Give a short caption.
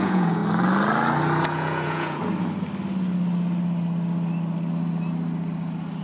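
Big-block Ford 460 V8 in a mud-bogging pickup on swamper tyres, revving up and easing off several times as it drives through deep mud.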